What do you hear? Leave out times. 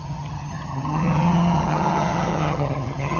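Engine of a large radio-controlled Extra 330 aerobatic plane flying overhead.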